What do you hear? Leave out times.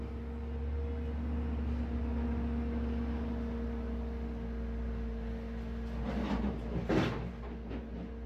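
Bobcat compact track loader's diesel engine running steadily under throttle.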